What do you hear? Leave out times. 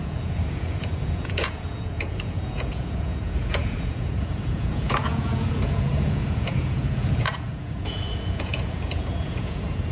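Pliers working a motorcycle drum-brake adjuster nut on its rod, giving scattered sharp metal clicks and creaks over a steady low rumble, as the brake is tightened.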